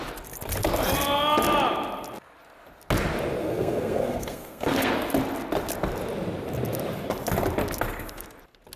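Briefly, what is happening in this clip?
Skateboard wheels rolling over a wooden mini ramp with a steady rumble.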